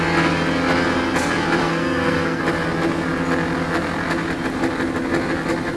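Chromatic button accordion playing soft, sustained chords, the held notes shifting slowly and fading gradually toward the end.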